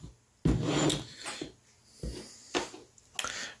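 A string of short knocks and rubs as printed plastic parts and a stepper motor are handled, picked up and set down on a cutting mat.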